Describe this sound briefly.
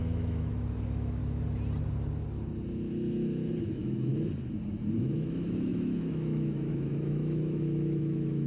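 Classic car engine running as the car rolls slowly past.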